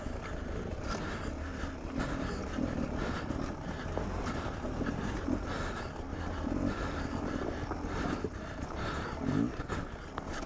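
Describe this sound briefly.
Beta 300 RR two-stroke enduro bike engine running at low, uneven revs as it crawls over rock, the revs rising and falling with the throttle.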